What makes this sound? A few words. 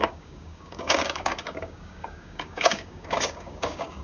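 wind-up toy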